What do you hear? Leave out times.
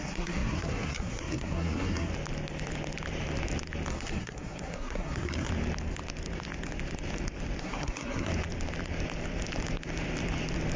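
A vehicle engine runs steadily under a dense crackling, rustling noise.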